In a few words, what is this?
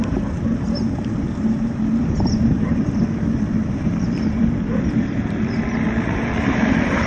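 vehicle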